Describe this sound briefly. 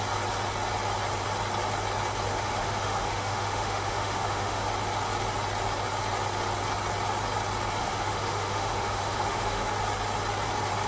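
Raglan 5-inch lathe running steadily with a constant motor hum, taking a light cut of about a millimetre.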